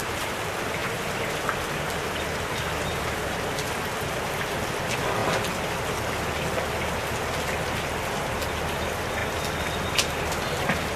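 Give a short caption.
Water dripping and trickling from a seeping sandstone overhang.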